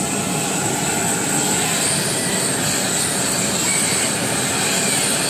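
LPG blowtorch burning with a steady rushing hiss as its flame singes the hide of an animal carcass.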